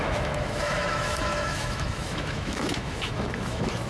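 Outdoor ambience with a steady low rumble and a brief whining tone about a second in.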